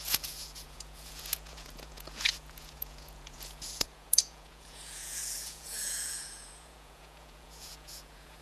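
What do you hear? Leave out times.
A few scattered sharp clicks from a computer keyboard and mouse, over a steady low electrical hum.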